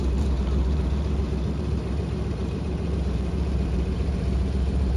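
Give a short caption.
Single-engine floatplane's engine and propeller running at steady taxiing power.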